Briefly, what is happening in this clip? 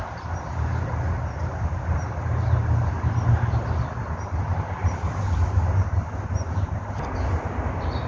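Outdoor ambience: wind rumbling unevenly on the microphone over a steady hiss, with faint, short, high chirps now and then.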